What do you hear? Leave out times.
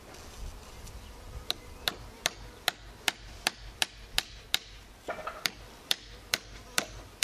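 Hammer driving a nail through a wooden hearth board into a chopping block.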